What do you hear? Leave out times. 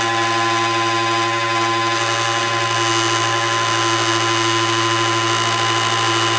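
Benchtop scroll saw running steadily with a hum and whine as it cuts the oak shims and handle end sticking out of a ball peen hammer head.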